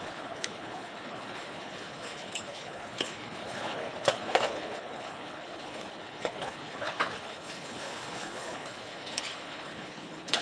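Metal parts clinking and knocking on an engine assembly line, several sharp knocks in irregular clusters with the loudest about four seconds in, over steady factory background noise.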